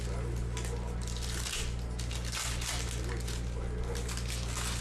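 Trading-card pack wrappers crinkling and tearing as packs are opened and cards handled, in short sharp bursts, three of them close together in the second half.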